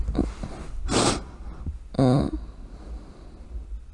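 A woman breathing close to the microphone: a strong breath out about a second in, then a short breathy voiced sound, like a hummed "mm", a little after two seconds.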